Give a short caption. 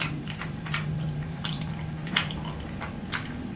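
Close-up chewing of a shawarma.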